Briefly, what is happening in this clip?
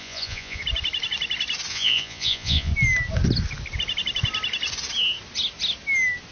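Birds chirping in short repeated trills and falling whistles.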